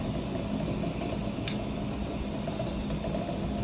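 Steady low hum, with a few faint clicks of a metal spoon against a steel saucepan as an egg is lowered into the hot water.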